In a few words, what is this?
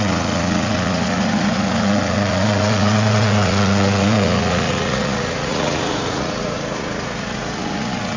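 lawn mower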